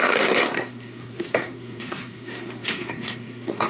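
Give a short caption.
A coiled-spring door stopper being flicked by a French bulldog puppy's paw, twanging with short metallic boings again and again.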